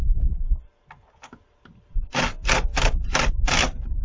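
Cordless drill-driver run in five short trigger bursts, about three a second, in the second half, driving a screw.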